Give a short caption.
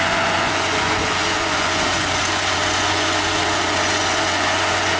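Diesel engine of a Komatsu D31P crawler dozer running steadily, its pitch shifting up and down slightly now and then.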